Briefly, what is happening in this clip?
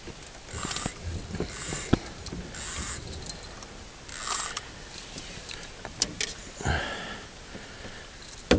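Rustling and light metallic jingling and clicking from fishing gear being handled close to the microphone, in short scattered bursts with a few sharp clicks.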